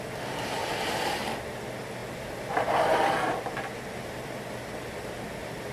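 A heavy stone slab sliding across a wooden tabletop, then a louder scuff of handling about three seconds in, with a steady air-conditioning hum underneath.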